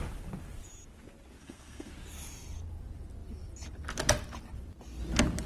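A door clicking and knocking about four seconds in and again near the end, over a low steady rumble.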